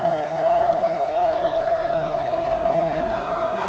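A man's long, drawn-out goal shout: one high note held for about four seconds, sagging slightly and dropping off just before the end.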